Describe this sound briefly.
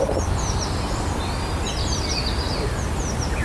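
Wild birds chirping and singing in short, scattered phrases over a steady low rumble of outdoor background noise.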